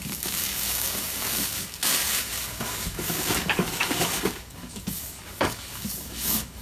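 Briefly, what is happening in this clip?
Clear plastic packaging crinkling and tearing as it is handled and pulled off, with scattered sharp clicks and knocks from the cardboard box being handled.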